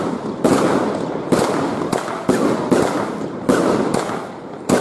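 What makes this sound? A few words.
firework battery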